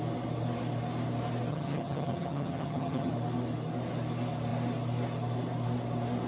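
Treadmill motor running steadily, a constant hum with a higher whine above it. The sound cuts out for an instant at the start and at the end.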